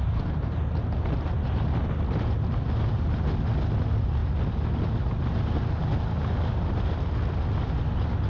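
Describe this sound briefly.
A car driving steadily along a road: a continuous low rumble of road and wind noise, picked up by a camera mounted on the front bonnet.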